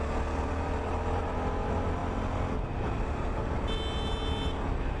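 Motorcycle engine running while riding on the road, with heavy low wind rumble. A short, high-pitched horn-like beep sounds about four seconds in.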